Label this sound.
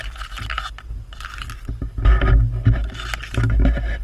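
grass rustling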